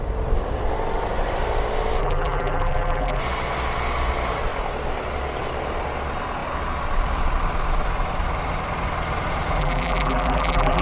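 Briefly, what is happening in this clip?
Bus engine running as it approaches.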